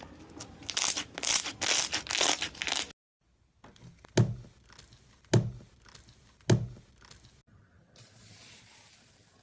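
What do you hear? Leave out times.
Hands squeezing and kneading slime, pressing out trapped air in runs of sharp crackling pops and clicks.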